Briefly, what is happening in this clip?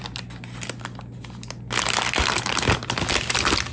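Paper food bag crinkling and rustling as it is handled and opened by hand.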